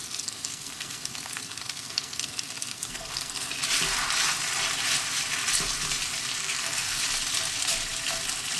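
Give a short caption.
Thin strips of marinated Dall sheep meat sizzling in a hot oiled wok, with a silicone spatula stirring and scraping them around the pan in repeated short strokes.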